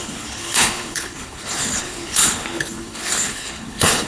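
Utility knife slicing through a car mud flap held against a wooden straightedge: three sharp cutting strokes about a second and a half apart, with a couple of lighter clicks between them.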